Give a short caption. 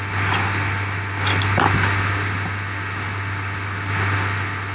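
Scattered short clicks of a computer mouse and keyboard over a steady low hum.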